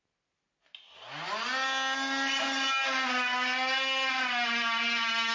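Parkside Performance PAMFWP 20 Li B2 cordless brushless oscillating multi-tool starting about half a second in: its buzz rises in pitch as it winds up, then holds a steady high-pitched buzz that wavers slightly as the blade cuts into a spruce beam.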